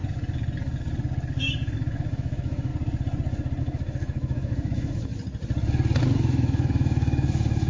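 Small motorcycle engine of a Philippine tricycle (motorcycle with sidecar) running steadily under way. It dips briefly just before five and a half seconds in, then picks up again louder, as with a gear change and acceleration.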